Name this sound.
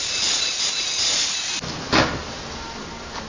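metal clatter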